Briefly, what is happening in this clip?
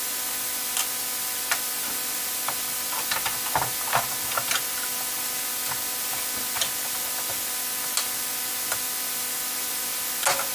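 Scattered small clicks and taps of chips being worked out of and pressed into their sockets on an Apple IIe motherboard, over a steady electrical hum.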